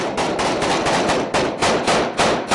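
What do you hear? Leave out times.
Rapid gunfire.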